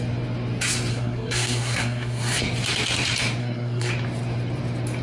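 A cat scuffling on a tile floor as it bats and grabs scraps of paper: a series of short, scratchy rustles and scrapes, busiest about three seconds in, over a steady low hum.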